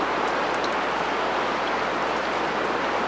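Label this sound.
river water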